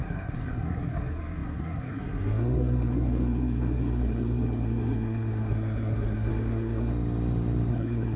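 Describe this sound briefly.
Suzuki GSR750's inline-four engine through a Fuel stainless micro-mini aftermarket exhaust with its dB-killer fitted, pulling away at low speed in short bursts: the revs rise and drop back several times.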